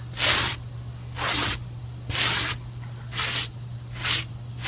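Brush strokes scrubbing hair out of a saddle pad, six rasping sweeps about one a second.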